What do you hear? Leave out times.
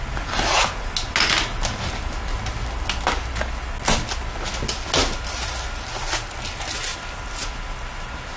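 A cardboard trading-card box being opened and handled: irregular scrapes, rustles and taps of cardboard, with foil-wrapped packs slid out and set down. The noises come in short separate bursts with pauses between them.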